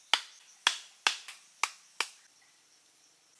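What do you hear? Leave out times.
Wooden mallet hammering thin wooden stakes into sandy ground.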